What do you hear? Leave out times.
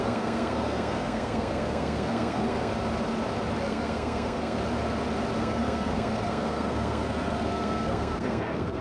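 A sightseeing boat's engine running steadily under way, heard from the stern as an even drone with a constant hum, over the churn of its propeller wash.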